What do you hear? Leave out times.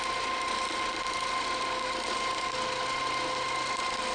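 Sewing machine stitching free-motion quilting lines, its motor running at a steady speed with a constant high whine.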